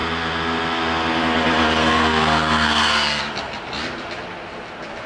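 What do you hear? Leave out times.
Electric train passing close by.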